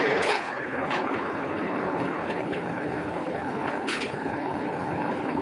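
Colchester Triumph 2000 lathe turning a long shaft, the cutting tool chattering against the work with a steady ringing tone that stops about half a second in. The lathe runs on after that, with a few sharp clicks.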